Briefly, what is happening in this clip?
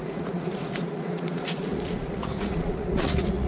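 A hiker's footsteps on a trail: irregular scuffs and taps over a steady low hum.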